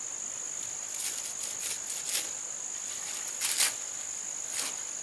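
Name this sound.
insect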